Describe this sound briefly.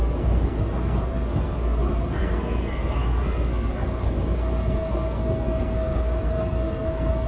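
Washington Metro railcar running at speed, heard from inside the car: a steady low rumble of the wheels and running gear on the track.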